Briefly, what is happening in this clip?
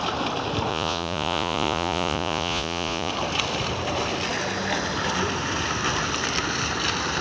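Small fountain jet splashing into its shallow basin: a steady, even rush of falling water.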